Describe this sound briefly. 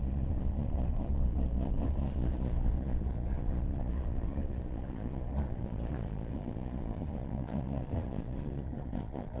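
Freight cars of a passing freight train rolling by at close range: a steady rumble of steel wheels on rail with clickety-clack over the rail joints.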